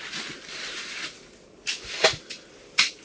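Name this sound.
handling noise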